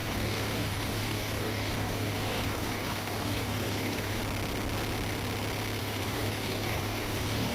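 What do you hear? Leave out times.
Magnum .91 four-stroke glow engine of a quarter-scale Spacewalker RC plane idling loud and close, its pitch shifting a few times.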